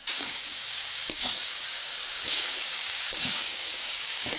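Pui shak (Malabar spinach) sizzling in hot oil as it is stir-fried in a karahi, starting suddenly about a third of a second in, with a metal spatula knocking and scraping against the pan every second or so.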